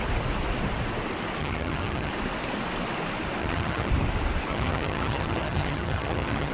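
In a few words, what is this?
river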